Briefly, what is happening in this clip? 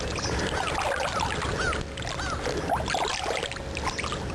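Water splashing and sloshing as a big bass is held at the surface by hand and released, the fish kicking in the water.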